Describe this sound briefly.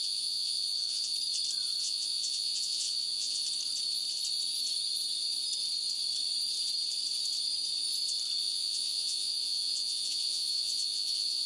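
Many Japanese wind bells (fūrin) tinkling continuously in the breeze, a dense scatter of small bright rings, over a steady high insect drone.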